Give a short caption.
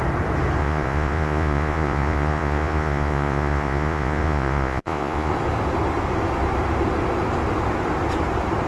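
Steady cabin noise of a Bombardier CRJ900 regional jet in flight: a constant low rumble with air rush from the engines and slipstream.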